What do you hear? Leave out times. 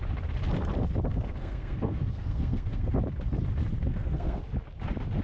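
Wind buffeting the helmet camera's microphone as a mountain bike rides fast down a dirt trail, with the rumble of tyres on the ground and frequent knocks and rattles from the bike over rough terrain.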